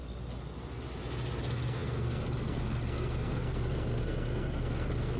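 A mid-1990s Ruud packaged heat pump starting up: its compressor and condenser fan run with a steady low hum that grows stronger about a second in.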